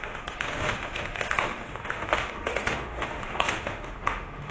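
Paper fast-food bag rustling and crinkling as its stapled top is pulled open, with many irregular small crackles and clicks.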